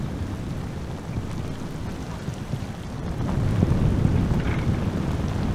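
Steady rain falling on wet paving, with a low rumble that swells about halfway through.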